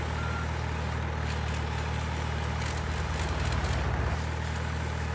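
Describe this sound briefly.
Low, steady truck-engine drone that swells louder in several spells.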